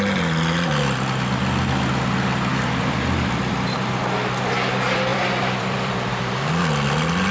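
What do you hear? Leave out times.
Ferrari 458 Italia's naturally aspirated V8 running at low revs as the car pulls away slowly.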